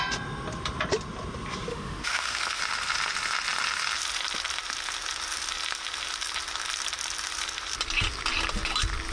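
Handling noises with a few clicks, then about two seconds in a steady sizzle starts suddenly, like food frying in a hot pan, and keeps going.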